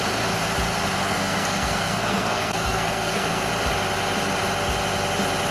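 Ford F550 tow truck's engine running steadily while it drives the Vulcan 882 wrecker's hydraulic boom lifting a car, with a low thump about once a second.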